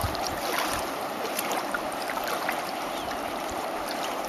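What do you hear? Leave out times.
Colorado River water running and lapping in the shallows, a steady rushing.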